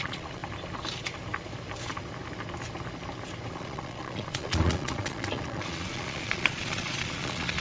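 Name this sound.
frying pan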